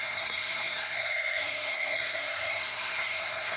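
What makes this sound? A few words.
toy robot motor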